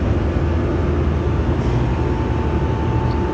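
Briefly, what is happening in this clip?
Steady low rumble of background machinery.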